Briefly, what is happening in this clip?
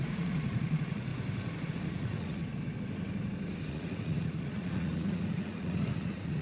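Triumph Scrambler 900's parallel-twin engine running steadily under way, with a steady rush of wind and road noise over it.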